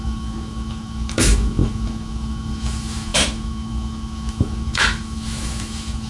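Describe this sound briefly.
Diamond-painting drill pen tapping small resin drills onto the canvas: a few sharp, separate clicks.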